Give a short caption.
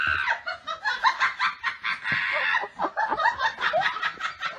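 A person laughing in quick repeated bursts.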